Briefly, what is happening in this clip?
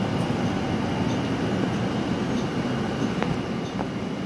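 Interior running noise of a Nova Bus LFS city bus under way: steady road and drivetrain rumble with a faint high whine.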